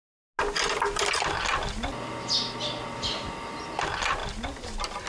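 A moment of total silence, then faint ambience of scattered clicks and ticks. Two short high chirps come about one and a half and two and a half seconds in.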